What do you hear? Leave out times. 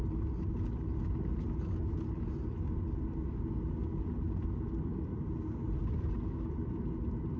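Cabin noise of a Boeing 737-900 taxiing, heard from a window seat behind the wing: the CFM56 turbofan engines running at low taxi power as a steady rumble with a steady whine over it.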